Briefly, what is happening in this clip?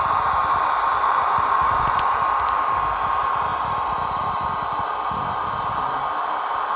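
ESU model of an SBB Ae 6/6 electric locomotive running, its sound decoder playing a steady fan-like hiss of blowers with a steady high whine over it.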